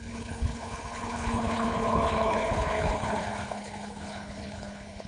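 Electric motor and propeller of a Hangar 9 Cub radio-controlled model plane flying past overhead: a steady whine that swells to its loudest about halfway through and drops slightly in pitch as it goes by. Wind rumbles on the microphone underneath.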